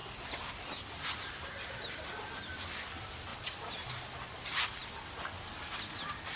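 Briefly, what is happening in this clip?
Free-range chickens clucking.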